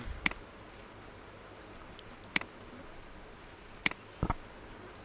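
Four computer mouse clicks, spaced a second or more apart.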